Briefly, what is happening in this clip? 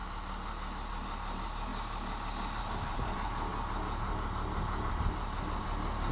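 International DT466 inline-six diesel engine idling steadily, growing gradually louder.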